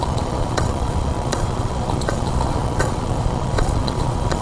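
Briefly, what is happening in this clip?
Scattered light clicks of a computer mouse and keyboard at irregular spacing, over a steady low hum.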